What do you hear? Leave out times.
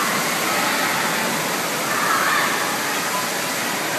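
Steady rush of water from the pool's fountain spouts and jets splashing into the churning pool, with faint indistinct voices in the background.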